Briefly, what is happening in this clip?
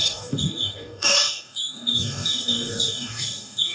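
Steel spoon stirring and scraping a thick flour dough in a steel mixing bowl, with sharp metal clinks against the bowl.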